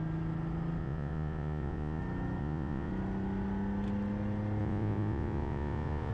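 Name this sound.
car engine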